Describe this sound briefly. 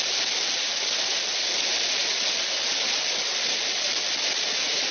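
Massed firecrackers bursting so fast that the cracks blur into one loud, continuous crackle.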